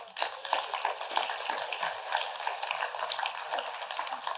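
Congregation applauding: a dense patter of many hands clapping that swells in about half a second to half a second in and keeps on steadily.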